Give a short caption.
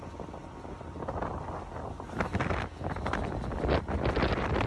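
Wind rushing and buffeting on a phone's microphone carried on a moving scooter, over engine and road noise.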